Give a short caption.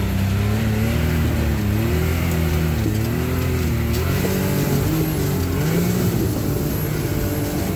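Can-Am Maverick side-by-side's engine pulling up a rough dirt trail.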